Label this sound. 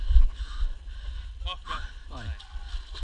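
thumps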